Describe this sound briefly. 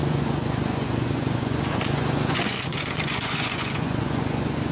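The engines of a Jeep Wrangler YJ and a Chevy pickup idle steadily.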